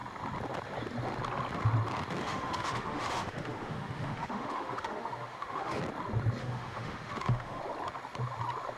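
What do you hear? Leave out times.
Whitewater rapids rushing and splashing close around an open canoe, with frequent sharp splashes and knocks as waves break over the bow and spray cover.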